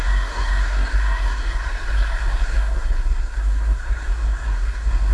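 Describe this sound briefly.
Tracked Small Unit Support Vehicle (SUSV) running over deep snow with a steady, heavy low rumble.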